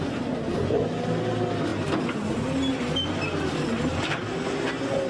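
Compact wheel loader's engine running with a steady low hum, its pitch rising and falling as the shear-grab bucket is worked.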